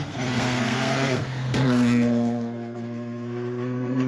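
Rally car engine running hard on a stage. Its note dips briefly with a sharp crack about one and a half seconds in, then holds a steady pitch.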